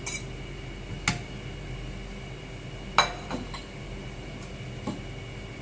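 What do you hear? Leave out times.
Clinks and taps of kitchenware, a mixing bowl and a wire whisk against a round metal cake pan.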